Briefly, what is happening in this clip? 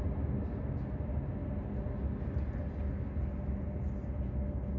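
Steady low engine and road rumble from inside a moving vehicle on a motorway, with tyre noise and a faint steady engine hum.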